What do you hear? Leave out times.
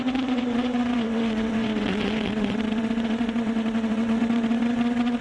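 Steady whine from a 250-size FPV quadcopter's electric motors and propellers.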